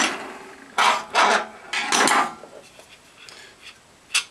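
Handling of a disassembled blower motor and its small metal fan on a workbench: four short scraping rubs in the first two seconds or so, then a small click near the end.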